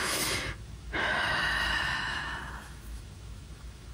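A woman draws a short breath, then lets out a long sigh that fades away over about two seconds.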